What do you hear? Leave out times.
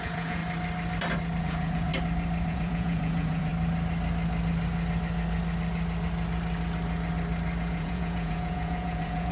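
Mitsubishi Jeep J3 engine idling steadily with an even hum.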